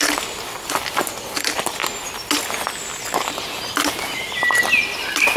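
Footsteps of a walker on a path, crisp steps at a little more than one a second. A thin high call, likely a bird, comes in near the end.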